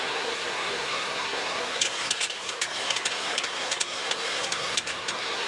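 Steady flight-deck noise of a Boeing 737 on final approach: airflow and air-conditioning hiss with a faint steady hum. About two seconds in, a run of irregular sharp clicks lasts around three seconds.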